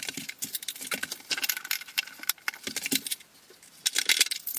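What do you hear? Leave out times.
Ceramic tiles being handled and set during tiling: a busy run of light clinks, scrapes and rattles, many quick ones close together.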